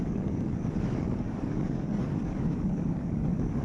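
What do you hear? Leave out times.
Steady rush of wind buffeting the microphone of a camera mounted on the roof of a moving car, mixed with the car's road and tyre noise.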